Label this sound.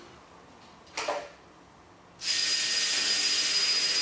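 drill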